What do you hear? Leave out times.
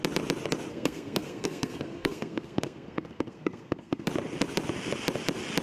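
A 222-shot combination firework cake (0.8 to 1.5 inch tubes) firing in a rapid, unbroken barrage of launch shots and aerial bursts.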